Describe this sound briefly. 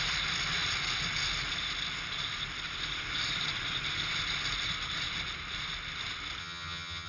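Chopper-style motorcycle under way: engine running with a heavy rush of wind on the microphone.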